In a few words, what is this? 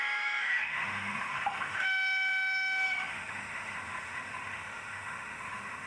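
model train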